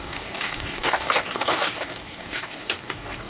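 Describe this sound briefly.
Small metal clicks and clinks, coming irregularly, as bolts, washers and nuts are handled and hand-threaded onto a metal solar panel mounting bracket on the panel's frame.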